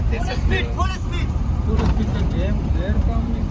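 Steady low rumble of a slow-moving car's engine and tyres, heard from inside the vehicle, with people's voices over it.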